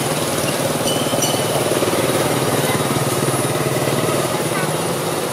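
A faint small engine running steadily: an even low hum that swells a little in the middle. Faint high chirps sound over it, and there is a single sharp click near the end.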